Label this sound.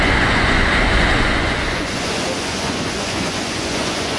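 waterfall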